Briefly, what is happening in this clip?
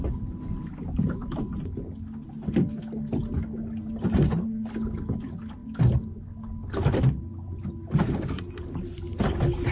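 Water slapping and lapping against the hull of a small drifting boat, with irregular knocks and thuds and a faint steady hum underneath.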